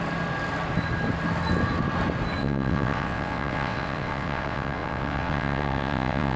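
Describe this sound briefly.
Rail crane's engine running steadily while the crane works.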